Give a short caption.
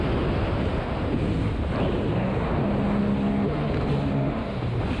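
Sea-Doo Spark personal watercraft running hard over water: a steady engine note under a constant rush of water and wind.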